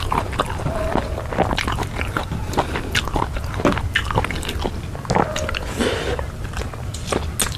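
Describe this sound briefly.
A person eating rice and chicken curry by hand close to the microphone: chewing and biting, with many short, irregular mouth clicks and crunches.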